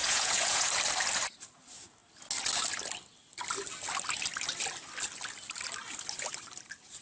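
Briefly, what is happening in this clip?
Water splashing and sloshing as fish steaks are washed by hand in a steel bowl, with small clicks and knocks against the metal.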